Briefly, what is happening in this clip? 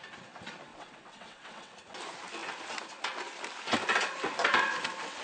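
Loaded wooden handcart rattling and clattering as it is pushed over a rocky dirt track, with footsteps on the gravel.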